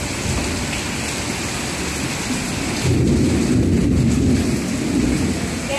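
Heavy rain pouring steadily onto paving, with a low rumble of thunder swelling up about halfway through and dying away over a couple of seconds.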